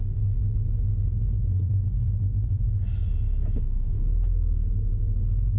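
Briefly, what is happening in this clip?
Steady low rumble of a MINI Cooper S F56 on the move, heard inside the cabin: engine and road noise.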